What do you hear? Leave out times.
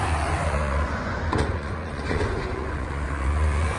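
Garbage truck's diesel engine running as it collects at the curb.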